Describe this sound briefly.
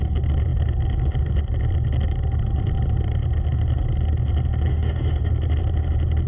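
Engine of a Predator 400 class race car running at racing pace, a loud constant drone that holds nearly steady in pitch and level throughout.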